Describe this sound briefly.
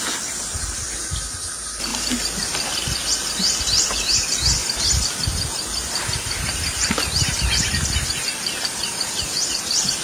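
Bush ambience: birds chirping in rapid repeated series for much of the time, with insects, a low rumble underneath and a couple of sharp knocks.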